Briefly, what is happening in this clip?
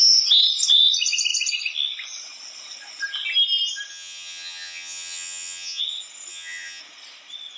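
Jungle soundscape recording.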